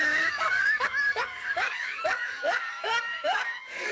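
High-pitched laughter in a quick run of short rising whoops, about three a second.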